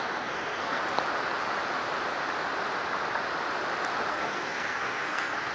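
Fast-flowing, muddy river rushing past the bank: a steady, unbroken hiss of moving water, with one faint click about half a second in.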